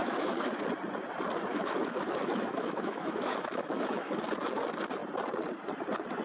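Boeing KC-46A Pegasus tanker's twin turbofan engines on landing approach: a steady jet rush, crackling throughout, mixed with wind buffeting the microphone.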